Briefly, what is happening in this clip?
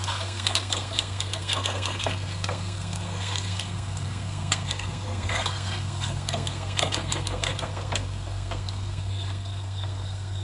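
Okra deep-frying in hot oil in a kadhai, sizzling, with many light clicks and taps as the fried pieces are lifted out, over a steady low hum.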